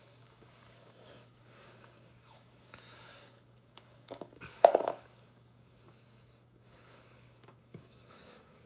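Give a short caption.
Hands taping a string onto a refrigerator's plastic water line: small rustles and crinkles of tape and line.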